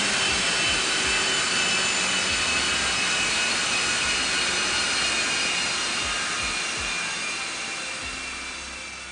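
Volkswagen Golf R's turbocharged 2.0-litre four-cylinder running hard on a chassis dynamometer during a power pull: a steady, loud mechanical rush with a high whine over it. It fades away over the last few seconds.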